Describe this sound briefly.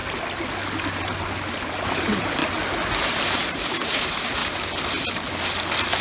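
Mountain stream running steadily over rocks.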